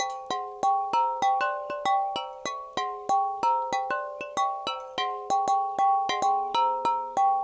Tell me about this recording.
a second recording of the same object. Also to be found on the Hoscheid by Michael Bradke entitled Lithophon. Eine zweite Aufnahme des gleichen Objekts. Dies kann ebenfalls in Hoscheid gefunden werden: Lithophon von Michael Bradke. Un deuxième enregistrement du même objet. Le Lithophone de Michael Bradke peut aussi être rencontré sur le Sentier Sonore de Hoscheid. Projekt - Klangraum Our - topographic field recordings, sound objects and social ambiences